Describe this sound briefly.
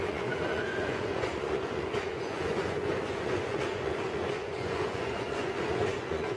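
R142A New York City subway train pulling out of the station and running past.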